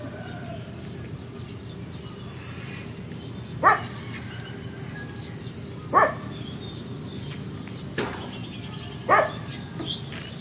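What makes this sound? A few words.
monkey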